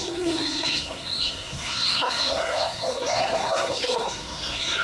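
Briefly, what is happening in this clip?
Outdoor bird ambience: a steady chorus of fast, high-pitched chirping.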